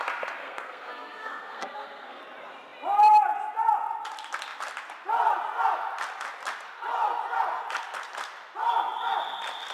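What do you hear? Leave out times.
Floorball play echoing in a sports hall: sharp clacks of sticks and the plastic ball.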